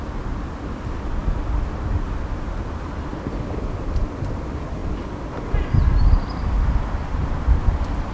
Berliner Vorstadt, Potsdam, Deutschland - Bühne
15 May, 15:26